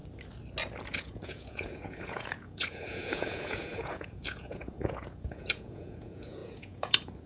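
A person chewing a mouthful of thick, chewy instant noodles, heard as faint, scattered wet mouth clicks and smacks.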